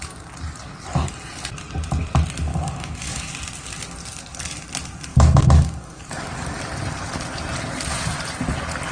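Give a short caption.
Marinated chicken pieces sizzling as they fry in hot butter and oil in a pan, the hiss swelling and easing.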